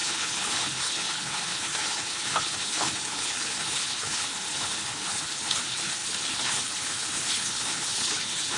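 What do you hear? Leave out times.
Fried rice with diced meat and peppers sizzling in a frying pan while a wooden spoon stirs and scrapes through it, with a few light knocks of the spoon against the pan.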